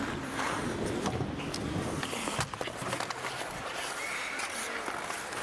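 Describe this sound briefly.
Ice hockey skate blades scraping and carving on rink ice, with scattered sharp clacks of sticks and puck.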